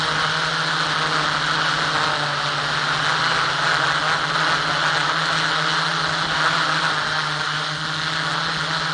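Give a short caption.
Motor and propeller of an FPV model aircraft running steadily, heard through its onboard camera with a steady hum over rushing airflow.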